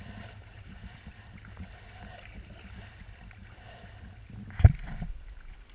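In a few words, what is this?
kayak paddle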